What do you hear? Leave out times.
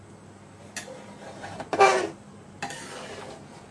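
Metal spatula knocking and scraping against an aluminium pan while stirring amla in thick sugar syrup: a few separate clinks.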